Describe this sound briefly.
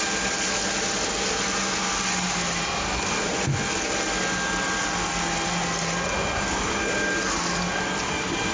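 Samsung Jet VS70 cordless stick vacuum running steadily on medium power, with its brush roll turning on carpet. It makes a strong hiss and a steady whine, with a few sharp clicks here and there.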